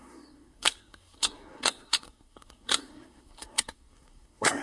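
Bolt of a Sulun Arms Tac-12 straight-pull 12-gauge shotgun being worked by hand to clear a jam, about eight sharp metallic clacks with a louder, longer rattle near the end. The jam comes from a 38-gram buckshot shell that did not cycle through the action.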